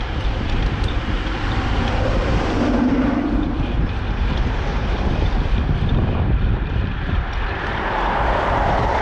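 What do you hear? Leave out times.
Wind buffeting the microphone of a camera carried while cycling: a steady, loud rush of noise, heaviest in the low end.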